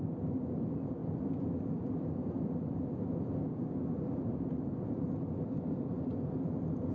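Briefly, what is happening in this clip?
Steady drone of an Airbus A319 passenger cabin at altitude: engine and airflow noise with a constant low hum.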